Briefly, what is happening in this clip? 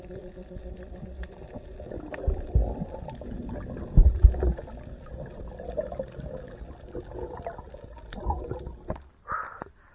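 Muffled underwater sound of a spearfishing dive: dull low thumps and knocks as a speared octopus is handled on the spear shaft, over a faint steady hum.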